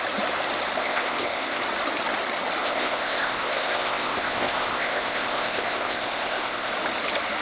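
Shallow forest stream babbling over pebbles and stones: a steady rush of flowing water with small ticking splashes.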